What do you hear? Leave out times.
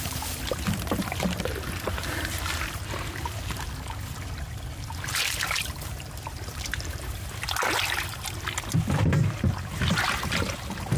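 Hands splashing in shallow muddy water while groping for fish, in irregular bursts with short pauses between.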